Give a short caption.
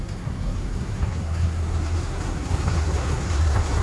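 Model freight train headed by two Piko Railion class 189 electric locomotives running along the track. It gives a low hum with a light clicking and rattling of wheels over the rails, growing gradually louder as the locomotives and loaded wagons roll past.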